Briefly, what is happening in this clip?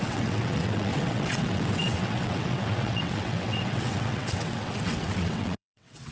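Steady low rumble of wind on the microphone, with a few faint clicks and rustles in dry leaf litter as the monkeys move.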